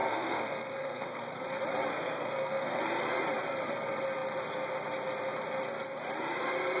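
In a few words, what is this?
sewing machine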